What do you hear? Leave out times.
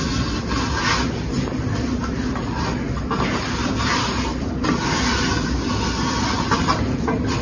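Microfiber cloth rubbed back and forth along a ceiling fan blade, a series of soft irregular swishing strokes, over a low steady hum.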